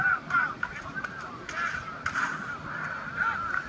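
Rubber shoe soles squeaking over and over on a court floor during play, in short chirps and squeals, with a few sharp thumps among them.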